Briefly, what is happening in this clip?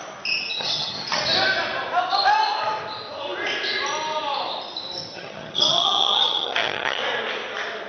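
Volleyball play on a hardwood gym floor: repeated sharp ball hits and bounces, and players shouting, all echoing in the large hall.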